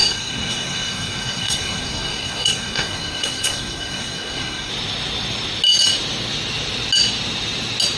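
A spoon clinking against a glass mixing bowl as chopped vegetables are stirred: about nine irregular, ringing clinks, the two loudest about two-thirds of the way through.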